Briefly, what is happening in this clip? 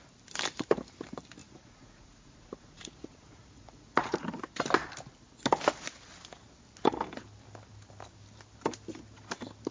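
A hatchet splitting small logs into kindling on a wooden tree-stump chopping block, with split pieces knocking against the stump: an irregular series of sharp wooden knocks and cracks, a dozen or more, with quieter wood-handling noises between them.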